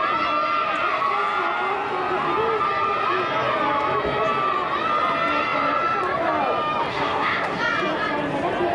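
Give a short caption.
Football players and sideline spectators shouting and cheering together, many overlapping voices with long held shouts.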